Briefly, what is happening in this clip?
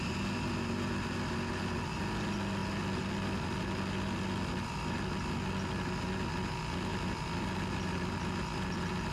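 ARB CKMAT12 twin 12-volt air compressor running against an open air line, with a coarse rattle that sounds like a marble mixer while it draws high current, a sign of its failing pump.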